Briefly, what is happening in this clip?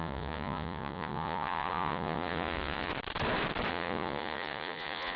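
Car engine and road noise: a dense, steady rush with many small knocks and crackles.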